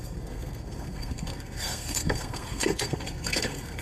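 Steady low rumble of a small fishing boat on the water, with wind and water noise, and a few sharp knocks and clicks between about two and three seconds in.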